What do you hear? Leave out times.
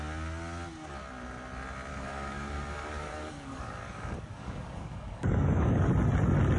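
Motorcycle engine accelerating.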